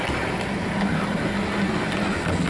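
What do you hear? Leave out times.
Heljan Class 14 model diesel locomotive running past on the track: a quiet, steady motor hum with a few sharp clicks.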